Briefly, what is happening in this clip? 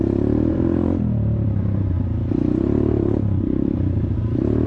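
Motorcycle engine running hard, its pitch rising and falling again and again as the throttle is opened and closed.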